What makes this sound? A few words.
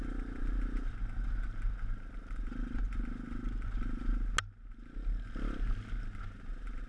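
pit bike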